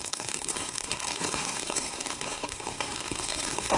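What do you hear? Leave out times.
Conifer boughs rustling and tearing as they are snapped off a tree by hand, with a few sharp cracks of breaking branches.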